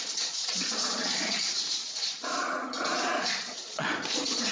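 Shih Tzu growling in play, a rough low grumble, with a short sharp sound about four seconds in.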